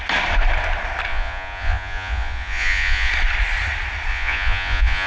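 Ice hockey skating heard from a helmet-mounted camera: wind rumbling on the microphone and a steady hiss of skate blades cutting the ice, with one sharp crack about a third of half a second in.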